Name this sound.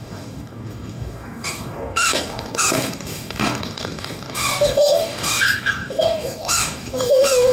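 squeaky shoes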